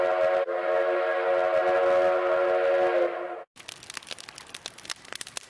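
Train horn sounding a chord of several steady tones, broken once briefly, then held for about three more seconds before cutting off. Then a campfire crackling with many small pops and snaps.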